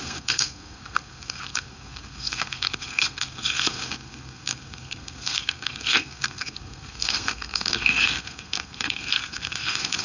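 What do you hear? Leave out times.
Slime and foam being squeezed and pulled out of a thin plastic container by hand: irregular sticky crackles and pops with a few sharper clicks, and the plastic crinkling.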